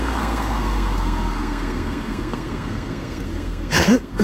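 Distant diesel engine idling with a steady low rumble, misfiring. Two short, sharp pitched calls sound close together near the end.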